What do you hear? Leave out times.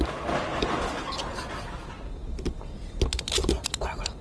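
A cat's fur and head rubbing and bumping against the camera and its microphone.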